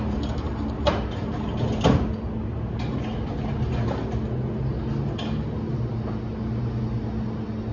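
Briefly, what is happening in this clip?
Café counter sounds while coffee is made: a steady low hum of the espresso machine and equipment, with scattered clinks and knocks of cups, jugs and machine parts.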